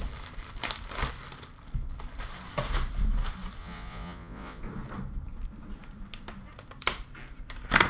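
Plastic shrink-wrap being torn and pulled off a sealed cardboard trading-card box, crinkling and crackling irregularly, with the loudest crinkles near the end.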